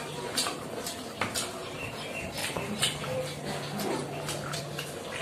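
Close-up eating sounds: wet chewing, lip smacks and sharp mouth clicks, coming irregularly, as people eat fried rice and chicken curry with their hands.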